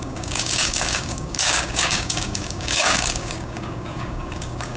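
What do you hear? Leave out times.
Plastic cellophane wrappers of trading-card cello packs crinkling and tearing as the packs are ripped open and handled, in short irregular crackling bursts with brief pauses between.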